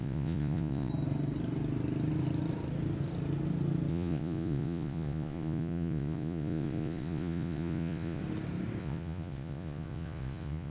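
A motor vehicle's engine running steadily, a low drone that fades away about nine seconds in.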